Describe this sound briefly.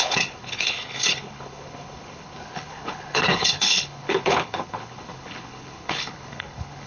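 Dishes, pots and cutlery being handled: scattered short clinks and clatters, some in quick clusters, with quiet gaps between them.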